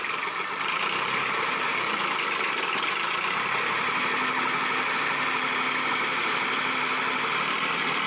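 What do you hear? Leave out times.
Massey Ferguson 240 tractor's three-cylinder diesel engine running hard under load while pulling a heavily loaded trailer.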